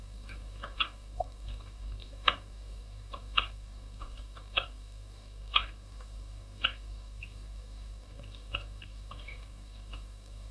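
Typing on a computer keyboard: scattered, irregular keystroke clicks as a command is typed, over a faint steady low hum.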